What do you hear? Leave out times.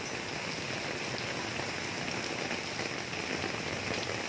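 Heavy rain pouring steadily, splashing into pooled water and drumming on an umbrella held overhead.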